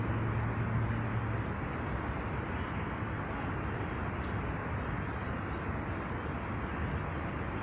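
Short, thin, high-pitched calls of small birds, a handful of scattered notes, over a steady background rush. A low hum fades out about one and a half seconds in.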